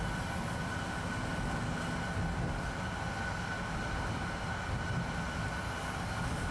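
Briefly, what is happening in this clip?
Interior running noise of an RA2 diesel railbus travelling at speed: a steady low rumble of engine and wheels on the rails, with a steady high whine held throughout.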